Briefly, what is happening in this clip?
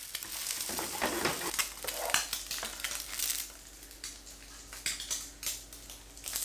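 Fried eggs sizzling and crackling in oil in a nonstick frying pan, with a spatula scraping under them.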